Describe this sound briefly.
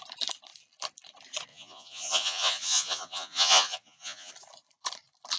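Wrapper of a trading-card pack being torn open and crinkled, with the cards inside handled.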